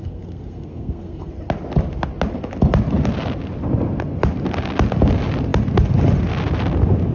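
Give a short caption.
Fireworks bursting in quick succession.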